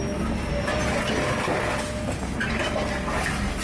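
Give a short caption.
Hydraulic concrete crusher on a demolition excavator biting through a reinforced-concrete slab: irregular cracking and crunching of breaking concrete over the steady drone of the excavator's engine and hydraulics.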